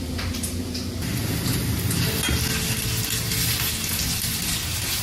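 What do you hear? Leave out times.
Egg-soaked bread slices sizzling quietly as they fry in a pan, with a few sharp clicks of metal tongs against the pan as slices are laid in and turned.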